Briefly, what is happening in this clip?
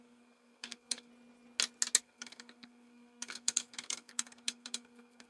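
Scattered light clicks and taps from raw chicken thighs being handled and seasoned, over a faint steady hum.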